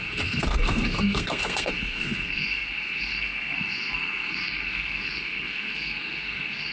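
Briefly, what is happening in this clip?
Insects droning steadily in the summer heat.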